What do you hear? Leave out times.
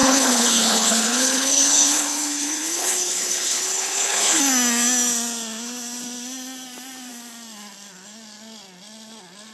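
Small nitro engine of a Redcat Tornado S30 RC buggy revving up and down as it is driven through snow, its pitch rising and falling over and over.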